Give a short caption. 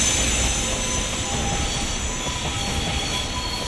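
A freight train of tank wagons rolls past, its wheels squealing in several high, steady tones over a running rumble.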